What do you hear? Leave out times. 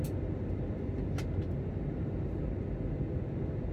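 Steady rumble of an airliner in flight heard from inside the cabin: engine and airflow noise, low and constant.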